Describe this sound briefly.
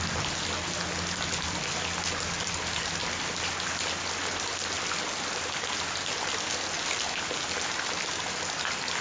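Heavy rain falling steadily, with a dense, even hiss and countless small drop hits throughout.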